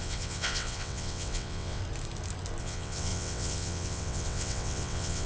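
Rice sizzling in a hot pan, with a spatula stirring and scraping it out and a sharp click about half a second in.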